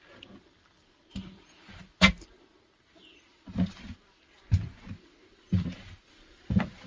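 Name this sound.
footsteps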